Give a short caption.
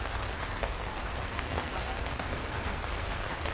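Steady rain falling: an even hiss with a few sharper drop ticks scattered through it, over a low rumble.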